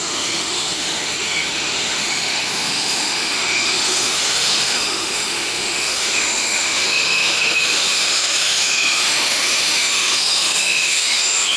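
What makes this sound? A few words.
RC car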